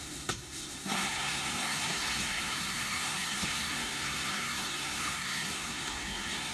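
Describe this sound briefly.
GWR Manor-class 4-6-0 steam locomotive departing.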